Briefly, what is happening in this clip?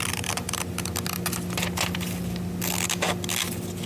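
Scissors cutting out a paper pattern piece: a run of irregular snips with paper rustling and crinkling as the sheet is turned and handled.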